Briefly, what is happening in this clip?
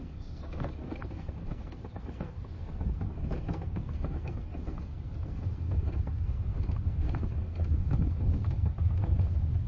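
Wind buffeting the microphone as a steady low rumble, with irregular light clicking and rattling over it.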